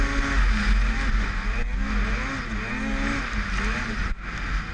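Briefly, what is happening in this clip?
Arctic Cat M8000 snowmobile's two-stroke twin engine revving up and down over and over as the sled is ridden through deep powder. A steady rushing hiss of snow and wind runs under the engine.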